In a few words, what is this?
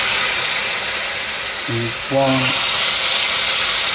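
frying pan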